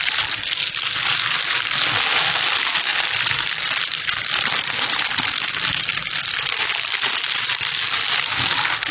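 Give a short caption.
Plastic bags being crumpled and crinkled continuously.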